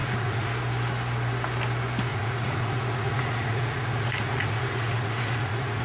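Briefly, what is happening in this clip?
Steady low hum of room noise.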